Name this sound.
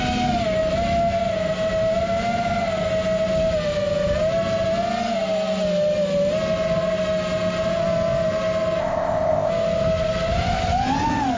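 drone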